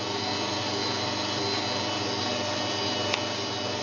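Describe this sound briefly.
Electric kitchen stand mixer running steadily, beating a runny cake batter in its plastic bowl.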